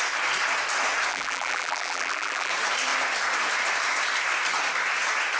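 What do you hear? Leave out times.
Audience applauding steadily.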